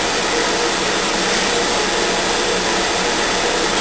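Steady, even background hiss with no distinct events: room tone, such as a fan or air conditioner or the recorder's own noise.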